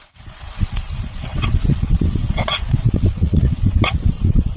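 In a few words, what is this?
frying pan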